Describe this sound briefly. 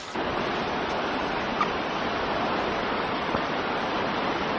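Thin curtain of water dripping and trickling off a mossy rock overhang: a fine, hissing patter of many drops splashing.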